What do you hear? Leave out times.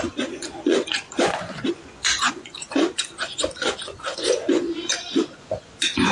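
A person chewing food, with irregular sharp crunches and mouth clicks.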